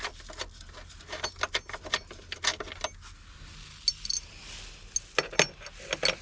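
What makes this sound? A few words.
ratchet wrench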